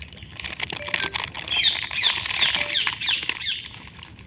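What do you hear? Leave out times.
Foil-lined plastic snack packet of aloo bhujia crinkling and crackling as a rhesus macaque's hands rummage in it and pull out the fried noodles. The crinkling comes in repeated louder bursts with small clicks and rustles between.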